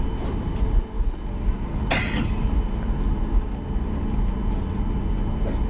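Cabin noise of a Boeing 737 MAX 8 taxiing, its CFM LEAP-1B engines at idle: a steady low rumble with a faint steady whine. A short burst of noise about one and a half seconds in.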